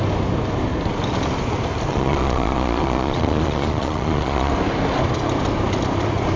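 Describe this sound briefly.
Trail motorcycle engine running under load on a rough dirt track, heard from the rider's helmet.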